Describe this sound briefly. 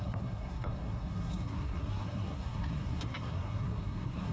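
Meat cleaver chopping crispy roast pork on a thick round wooden chopping block.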